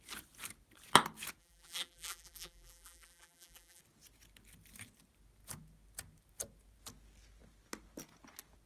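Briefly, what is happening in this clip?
Sticky slime being pressed, stretched and peeled apart by hand: crackling, tearing sounds and scattered small clicks.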